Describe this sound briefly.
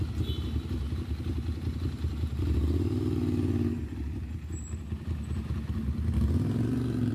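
Road traffic passing close by, including motorcycle engines, over a steady low engine rumble.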